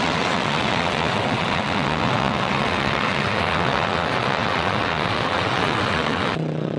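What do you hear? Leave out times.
Jet airliner engines running loud on the runway, in separate clips joined by abrupt cuts.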